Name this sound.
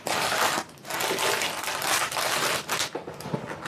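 paper rustling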